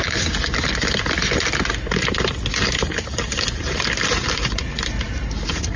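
Clear plastic packaging bag crinkling and rustling in the hands as it is opened and peeled off a drone, a dense run of small irregular crackles.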